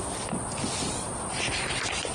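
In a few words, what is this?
clicks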